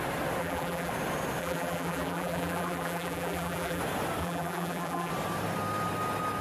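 Steady rumble of heavy diesel trucks idling, with a low, even engine hum.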